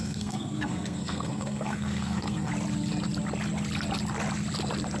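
Steady low drone of an engine running unseen, with light splashes, drips and rustles as rice seedlings are pulled and handled in muddy paddy water.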